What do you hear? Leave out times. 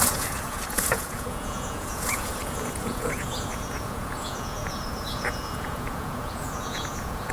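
Mourning dove fledglings fluttering their wings and shuffling against a parent in the nest as it feeds them, over a steady hiss. Short high chirps come and go throughout.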